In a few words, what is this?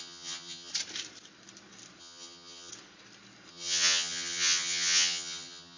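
packaging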